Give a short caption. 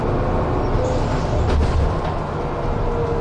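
Mercedes city bus on the move: a steady engine and road rumble with a faint whine that slowly rises and falls in pitch, and scattered knocks and rattles.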